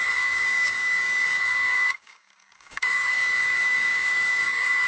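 Metal lathe running with a steady high-pitched whine while a single-point tool cuts a thread on a bogie pin. The sound drops out for about a second midway, then resumes the same.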